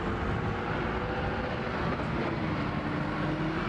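Hybrid double-decker bus moving off: a steady engine and road rumble with a faint whine that slides slightly lower in pitch.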